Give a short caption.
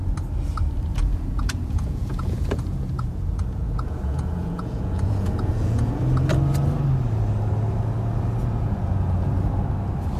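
Cabin noise of a 2020 VW Touareg on the move: a steady low road and engine rumble.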